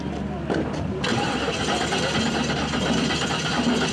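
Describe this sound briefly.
Indistinct voices.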